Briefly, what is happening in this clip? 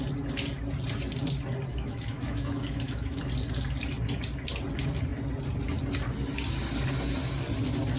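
Water running steadily from a tap into a stainless steel sink as a metal laryngoscope blade is rinsed under the stream.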